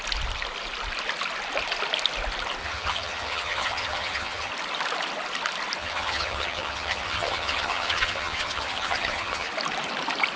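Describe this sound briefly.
Small river running steadily, a continuous rush of flowing, gurgling water.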